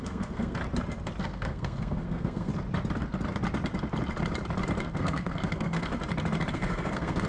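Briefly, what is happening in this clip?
Pot-wash clatter.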